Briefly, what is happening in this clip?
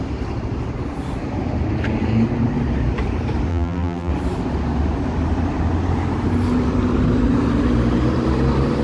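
Steady road traffic on a busy multi-lane boulevard, with car engines and tyres running continuously.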